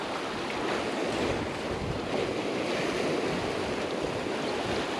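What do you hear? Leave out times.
Surf breaking and washing over the rocks of a jetty: a steady churn of water.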